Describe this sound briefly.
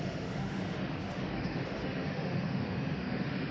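Takeoff roar of a McDonnell Douglas MD-80's rear-mounted Pratt & Whitney JT8D turbofans at takeoff power.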